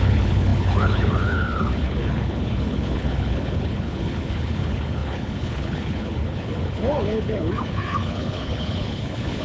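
Splash-pad fountain jets spraying and splashing water steadily on wet pavement. Children's high voices call out briefly about a second in and again near the end.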